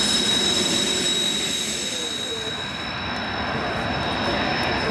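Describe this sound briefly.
Kawasaki T-4 jet trainer's twin turbofan engines running at taxi power as it rolls past close by: a loud, steady high-pitched whine over a rushing jet roar.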